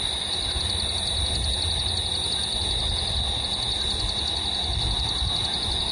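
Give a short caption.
A steady, high-pitched chorus of insects trilling at dusk.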